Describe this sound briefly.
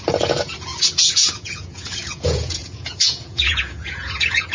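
Cockatiels giving short, harsh squawks and chirps at irregular intervals, some of them loud.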